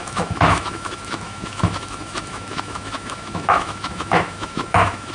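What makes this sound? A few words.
guinea pig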